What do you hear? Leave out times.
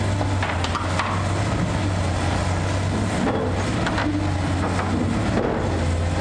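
Link-Belt hydraulic excavator's diesel engine running steadily under load, with several cracks and crunches as its hydraulic shears break into the concrete and steel of a bridge deck.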